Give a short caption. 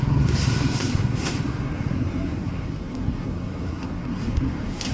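Motor engine running steadily.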